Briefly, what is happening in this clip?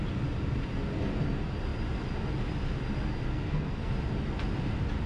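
Diesel railcar running along the line: a steady low drone of engine and wheels on the rails, with a faint high whine coming and going.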